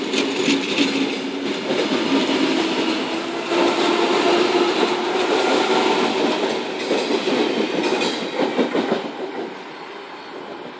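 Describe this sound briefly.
Sydney Trains double-deck electric train running past close by, its wheels clattering over the rail joints.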